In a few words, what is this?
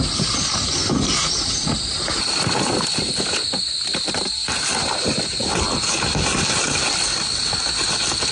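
insects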